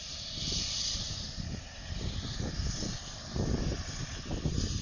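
Air ambulance helicopter running on the ground at a distance: a steady rushing engine-and-rotor drone with an uneven low rumble underneath.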